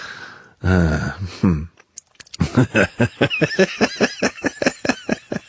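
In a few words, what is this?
laughter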